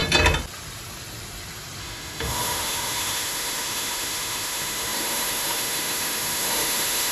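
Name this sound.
frying food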